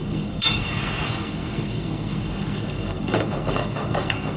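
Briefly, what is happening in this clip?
A knife sawing through a fried calzone and knocking against the plate beneath.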